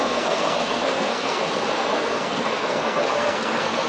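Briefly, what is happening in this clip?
Two O-gauge model trains running on a two-level layout, a steam locomotive and a diesel each pulling freight cars: a steady running sound of wheels on the track with a constant hum.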